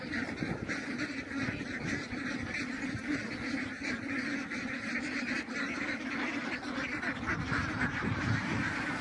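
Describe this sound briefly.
A large flock of domestic ducks quacking together: many overlapping calls merging into one continuous chorus.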